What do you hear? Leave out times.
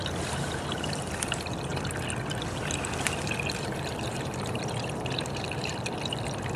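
Small spring-fed forest brook trickling steadily.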